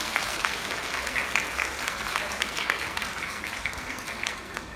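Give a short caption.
Audience clapping.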